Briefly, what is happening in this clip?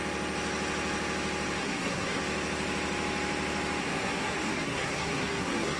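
Steady drone of running ship's engine-room machinery: an even hum with several held tones that does not change in level.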